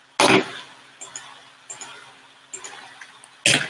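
Two sharp clicks about three seconds apart, with a few faint ticks between, from someone working a computer's mouse and keyboard.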